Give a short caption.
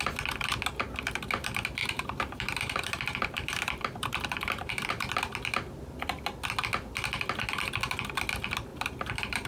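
Custom mechanical keyboard being typed on: C³ Equalz x TKC Banana Splits linear switches, lubed and filmed, under MDA-profile PBT keycaps, on an acrylic plate in a stacked acrylic case. Fast continuous typing with brief pauses.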